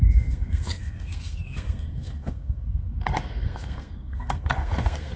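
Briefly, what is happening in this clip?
Handling noise as a drone flight battery is lifted out of a foam case and slid into a DJI Phantom 3 quadcopter: scattered light plastic clicks and rustles.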